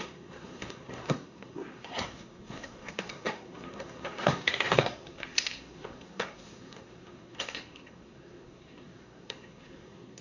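Small parts and a hand tool being picked up and handled on a tabletop: a run of light clicks and rattles, busiest about halfway through, then only a few faint ticks.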